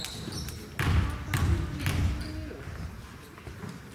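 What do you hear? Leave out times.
A basketball bouncing on a wooden gym floor amid steady chatter from players and onlookers, echoing in a large hall, with several short knocks and high squeaks scattered through.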